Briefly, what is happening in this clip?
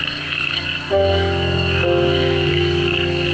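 Meditation track.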